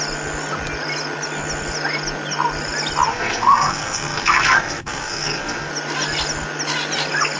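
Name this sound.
animal chirps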